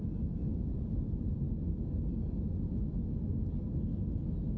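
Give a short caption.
Airbus A320's engines at takeoff thrust, heard from a cabin window seat over the wing.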